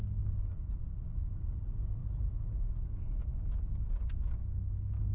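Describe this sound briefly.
Chevy S10 Blazer's 4.3 L V6 engine and road noise heard from inside the cabin while driving.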